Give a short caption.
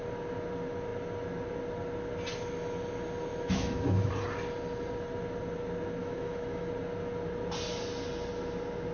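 Steady hum of a Long Island Rail Road M7 electric railcar heard from inside its small restroom, with one strong steady tone. Scattered sharp clicks and knocks come through it.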